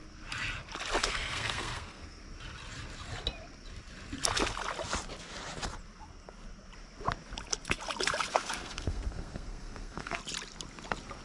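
Hooked smallmouth bass splashing and thrashing at the water's surface in several bursts as it is reeled in, the loudest splashes near the end as it is brought to hand.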